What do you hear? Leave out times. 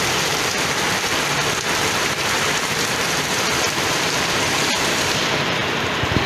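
Very heavy rain pouring down steadily, a dense, unbroken sound of downpour on the ground.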